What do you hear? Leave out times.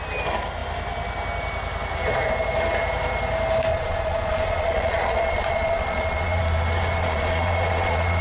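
Electric winch motor whining steadily as it drags a fallen tree across the ground, with branches cracking and snapping as the log moves.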